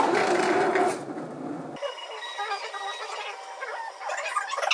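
A small motor whirs for about a second and a half: the 3D printer's AMS feeder gripping and drawing in newly inserted filament. After a sudden cut come faint steady high tones with scattered light clicks.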